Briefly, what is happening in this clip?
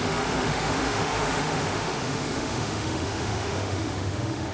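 A field of IMCA Modified dirt-track race cars racing in a pack, their V8 engines running at speed in one dense, continuous noise.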